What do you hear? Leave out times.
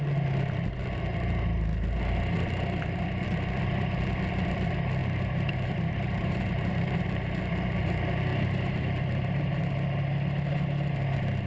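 A kart cross buggy's engine running hard, heard from on board.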